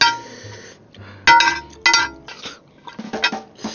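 Metal spoon clinking and scraping against a large ceramic plate as the last scraps of noodles are scooped up: three sharp, ringing clinks in the first two seconds, then softer clicks near the end.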